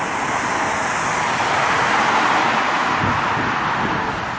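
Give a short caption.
Road traffic rushing past.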